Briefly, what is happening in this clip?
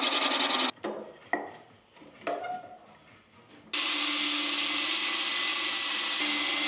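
Wood lathe spinning a walnut spoon blank while a hand-held turning tool cuts it.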